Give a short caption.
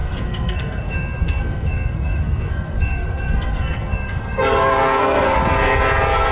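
Diesel freight locomotive horn sounding the grade-crossing signal.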